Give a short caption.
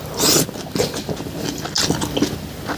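A person eating by hand, chewing and crunching mouthfuls of food with wet mouth clicks and smacks, irregular, with an occasional louder crunch. A faint steady low hum lies underneath.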